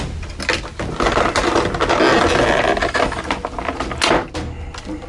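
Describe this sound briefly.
Clear plastic packaging tray crackling and clicking as a hobby knife cuts the straps holding an action figure in place.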